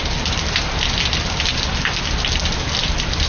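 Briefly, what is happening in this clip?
Steady rain falling on wet pavement and a puddle, a dense, even spray of many small drop impacts.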